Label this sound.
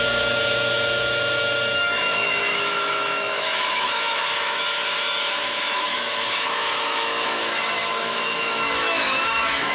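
table saw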